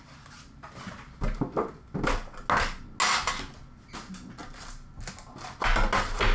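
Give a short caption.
Hockey card packs being handled and pulled from a metal Upper Deck card tin: scattered crinkles of foil wrappers with light clicks and knocks, coming in short spurts.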